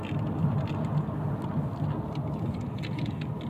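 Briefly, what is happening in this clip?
Steady low rumble of engine and tyres heard from inside a road vehicle travelling at highway speed.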